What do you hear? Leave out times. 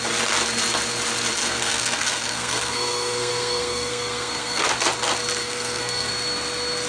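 Bagless upright vacuum cleaner running steadily with a constant whine over its hiss as it is pushed across carpet, with a few brief clatters as small bits of debris are sucked up.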